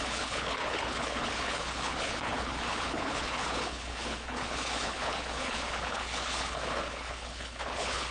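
Thin plastic rain poncho rustling and crinkling in irregular bursts as it is shaken out and pulled on over the head.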